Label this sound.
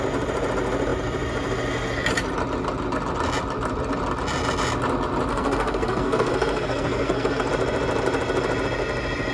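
drill press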